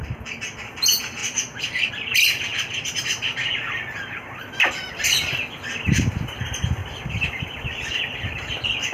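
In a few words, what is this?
cockatiel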